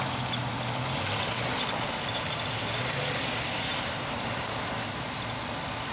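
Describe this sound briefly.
SUV engine running and revving while the vehicle spins donuts on a snow-covered lot.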